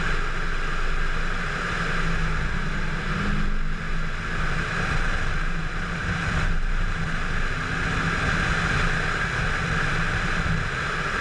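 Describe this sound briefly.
Chevrolet Camaro 1LE at speed on a road course, heard from inside the cabin: a continuous engine drone mixed with wind and tyre noise.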